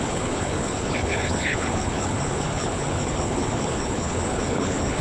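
Insects trilling in tropical woodland: a steady, high-pitched chorus with a faint regular pulsing beneath it.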